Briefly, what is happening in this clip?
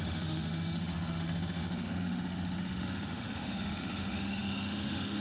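International Harvester light limited super stock pulling tractor's diesel engine under full power, dragging a weight-transfer sled.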